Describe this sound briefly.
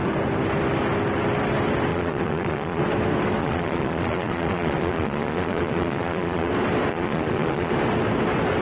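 Yamaha Mio Sporty scooter engine, bored to 160cc with stock head and stock exhaust, running flat out on a top-speed run: a steady high engine drone under heavy wind rush on the microphone.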